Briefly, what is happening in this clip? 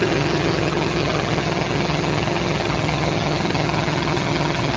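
Small 6.5 hp single-cylinder petrol engine running steadily at constant speed, driving a Carlton rice milling machine.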